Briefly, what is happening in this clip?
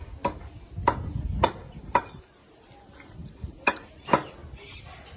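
Heavy cleaver chopping chicken pieces on a wooden log chopping block.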